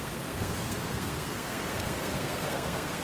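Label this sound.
thunderstorm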